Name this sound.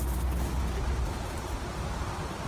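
wind noise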